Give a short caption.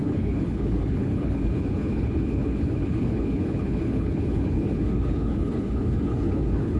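Steady cabin noise inside a Boeing 757-300 on approach: an even, loud rumble of engine and airflow heard from a window seat over the wing, with faint steady tones above it.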